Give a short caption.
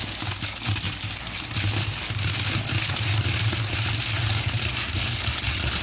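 A wheelbarrow full of wet concrete is rolled over rocky dirt and tipped, with the concrete sliding out of the tray into a pier hole.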